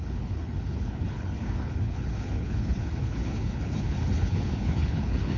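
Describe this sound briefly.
Long CSX freight train rolling past: a steady low rumble of wheels on rail, with an occasional click.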